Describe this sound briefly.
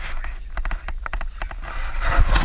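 Low rumble of wind and handling on a camera.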